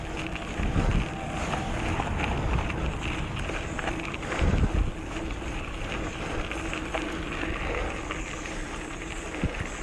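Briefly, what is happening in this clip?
Wind buffeting the microphone over the rumble of a retro Norco Bush Pilot mountain bike rolling along a trail, with a few sharp knocks from bumps.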